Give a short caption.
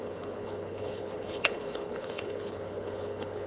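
Light metallic clicks and taps of a hex key and hand tools working set screws out of a DoAll drill press's down-feed housing.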